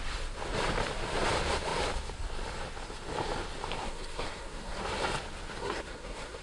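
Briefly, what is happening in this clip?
Heavy canvas of a Polish lavvu rustling and swishing as it is shaken out and draped over a wooden pole frame.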